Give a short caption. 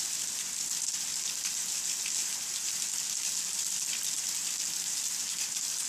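Steady thunderstorm rain, an even hiss of rainfall thick with many sharp drop ticks.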